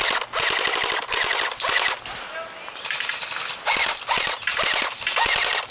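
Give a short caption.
Airsoft rifle firing on full auto.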